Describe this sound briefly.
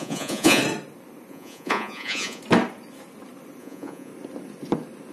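Kitchen handling: a metal spoon and the plastic screw-on lid of a salt jar clattering against the wooden counter.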